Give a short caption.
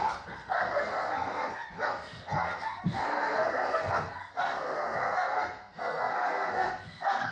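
A dog barking over and over in runs of rapid barks with short gaps between them: play-barking during a game of chase.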